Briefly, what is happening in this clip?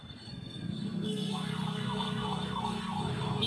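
Motorcycles of a slow-moving convoy running together.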